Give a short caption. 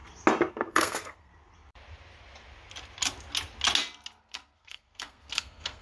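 Steel hammer blows on a punch driving the bearing cups out of a U-joint yoke.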